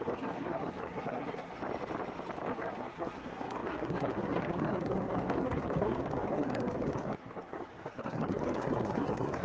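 Stampe SV4B biplane's engine and propeller running, heard from the open cockpit with wind noise over the microphone. It grows louder about three and a half seconds in and drops away briefly near the three-quarter mark before picking up again.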